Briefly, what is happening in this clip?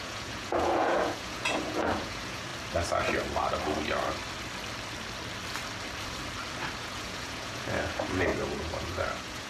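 Kitchen utensils clinking and knocking against a glass measuring cup and a stainless skillet, in scattered clusters.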